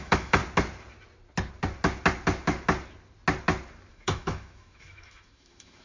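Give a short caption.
Wire mesh being fixed to a wooden cage frame with a staple gun.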